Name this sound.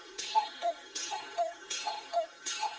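clock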